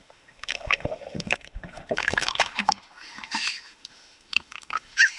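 Pool water splashing and gurgling around a waterproof action camera as it moves under and back above the surface, in irregular splashes.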